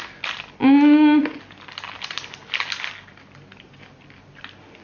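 Plastic sweet wrappers crinkling as wrapped chocolates and candies are handled in a bowl. A brief hummed 'mm' from a voice about a second in is the loudest sound.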